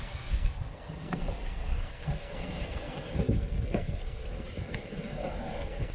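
Wind rumbling on the microphone aboard a bass boat, with a few knocks from movement on the boat's floor, the loudest two about three and a half seconds in.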